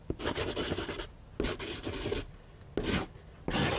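Pen scratching on paper in four quick scribbled strokes, each a short dry rasp with a sharp start.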